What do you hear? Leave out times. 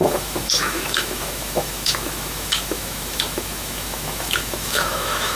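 A person tasting a mouthful of lager.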